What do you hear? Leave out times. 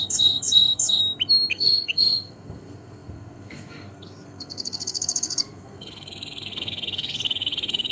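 Domestic canary singing: long, fast rolling trills and runs of rapidly repeated high notes, broken by a few short pauses.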